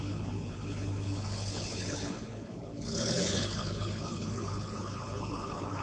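A steady low motor-like hum over background noise. It drops out a little over two seconds in, and a brief, loud hiss follows about a second later.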